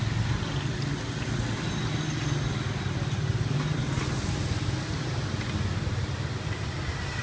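Battered banana fritters deep-frying in a large wok of hot oil, a steady sizzle, over a constant low rumble.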